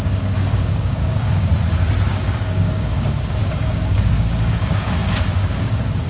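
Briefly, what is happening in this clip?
A sailing catamaran's inboard engine running steadily, a low drone heard from inside the cabin, with a faint steady whine above it.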